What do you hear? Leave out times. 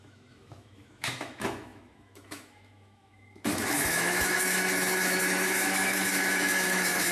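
A few knocks as the mixer jar and lid are handled.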